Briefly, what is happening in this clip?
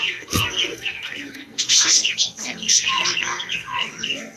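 Birds chirping over and over.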